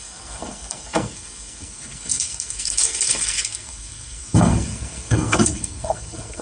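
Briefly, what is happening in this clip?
Daewoo microwave oven being loaded and set: clicks and knocks of the door and the dish going in.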